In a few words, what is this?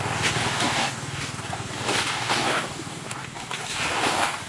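water splashing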